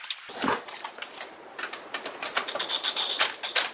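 Irregular metallic clicks and taps of a wrench working the threaded fuel-line fitting at the fuel pump of a VW 2.0 TSI engine.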